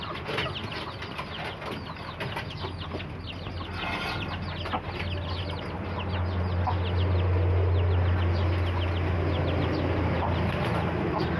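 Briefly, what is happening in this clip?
Chickens clucking while they and a rock pigeon feed from a hand, with many light clicks of pecking and two brief flutters of wings.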